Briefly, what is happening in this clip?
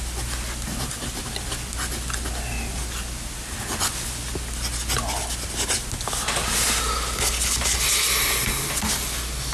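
Waterman Hemisphere fountain pen's steel medium nib writing on paper: faint, irregular scratching of pen strokes as a line of handwriting is written, over a steady low hum.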